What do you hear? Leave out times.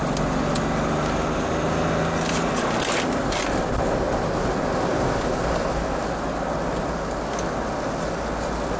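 Mahindra Bolero Neo's 1.5-litre diesel engine and road noise heard from inside the cabin at highway speed, the engine note rising a little as it pulls.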